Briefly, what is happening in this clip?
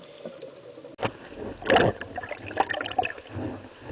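Steady underwater noise.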